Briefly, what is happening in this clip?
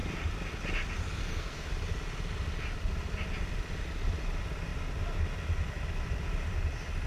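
A motorcycle ridden along a road, heard from a camera held close to the riders: a steady low rumble of engine and wind on the microphone.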